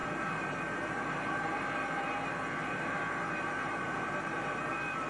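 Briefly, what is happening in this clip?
Marble-working machinery running steadily.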